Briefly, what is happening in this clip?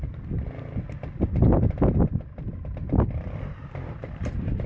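Beta trials motorcycle engine revving in short throttle bursts as the bike climbs over rocks.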